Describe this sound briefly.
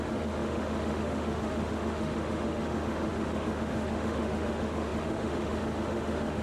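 KTM diesel locomotive idling at close range: a loud, steady engine drone with a constant low hum.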